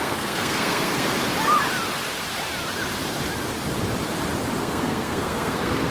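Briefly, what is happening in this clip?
Ocean surf breaking and washing up the beach.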